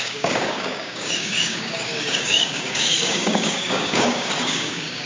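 Radio-controlled monster trucks racing on a concrete floor: motors and gears whining and tires scrubbing, with a few sharp knocks.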